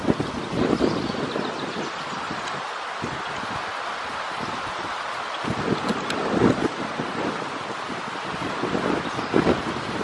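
Strong wind howling and buffeting the microphone, coming in uneven gusts that swell and drop several times.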